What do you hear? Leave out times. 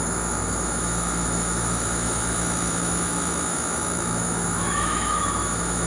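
Steady hum with a high whine above it, holding level throughout.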